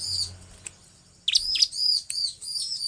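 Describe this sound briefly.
Bar-winged prinia (ciblek) singing: fast, high, chattering phrases of rapidly repeated notes, broken now and then by short pauses.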